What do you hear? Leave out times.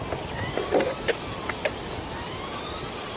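Electric RC car motor whining faintly, its pitch rising and falling as the car speeds up and slows, with a few sharp clicks.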